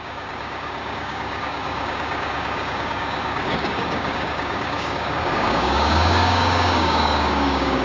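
Line of school buses running in slow traffic, a steady engine rumble that grows louder and deeper from about five and a half seconds in as a bus draws close.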